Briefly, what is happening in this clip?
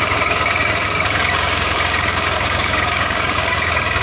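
Tractor engine sound idling steadily.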